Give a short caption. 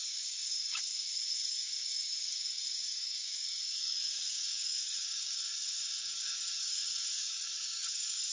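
Metal lathe taking a longitudinal turning cut along a cast aluminium billet: the steady, high-pitched noise of the tool cutting the aluminium as the lathe runs. It grows louder and eases off a few times.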